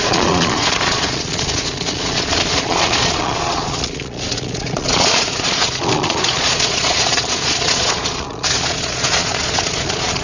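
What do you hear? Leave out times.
Paper rustling and crinkling as a sandwich is pulled out of a white paper bag and its printed paper wrapper is unfolded by hand.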